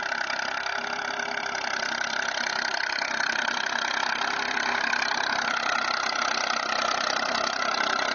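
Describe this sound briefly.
Massey Ferguson tractor's diesel engine running steadily under load as it pulls an 11-tine cultivator through tilled soil.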